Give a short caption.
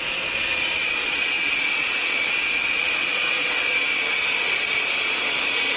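Angle grinder with a cut-off disc cutting through a metal bar: a steady high whine over a grinding hiss with no break.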